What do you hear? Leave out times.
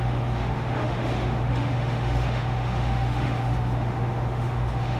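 Steady low mechanical hum with a faint, constant higher whine above it, unchanging throughout.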